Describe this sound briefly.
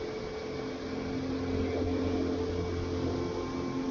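Outboard motor pushing a small skiff at speed: a steady engine hum over a hiss of wind and rushing water.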